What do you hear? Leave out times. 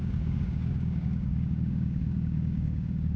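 Sport motorcycle engine.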